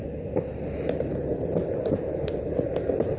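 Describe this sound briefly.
Longboard wheels rolling on a concrete sidewalk: a steady low rumble that slowly grows louder, broken by about ten sharp clacks as the wheels run over joints and cracks in the slabs.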